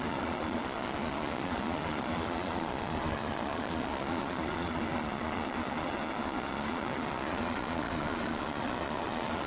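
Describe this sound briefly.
A long train passing close by on the rails.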